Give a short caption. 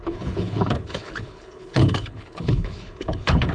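A boat's motor running steadily with an even hum.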